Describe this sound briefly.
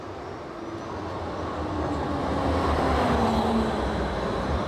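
Pesa Swing tram pulling into the stop.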